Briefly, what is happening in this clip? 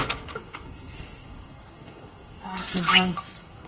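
Irregular clunks, knocks and scraping as a tractor seat is manhandled out through the cab's back window, knocking against the frame.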